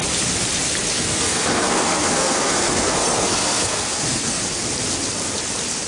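Rain pouring with thunder rumbling, a storm sound laid under a title sequence. The storm swells suddenly about two seconds in, then slowly dies away.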